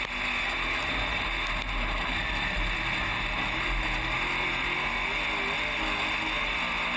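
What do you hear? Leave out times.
Dirt-track race car's V8 engine running at racing speed, heard from inside the cockpit over heavy wind and chassis noise.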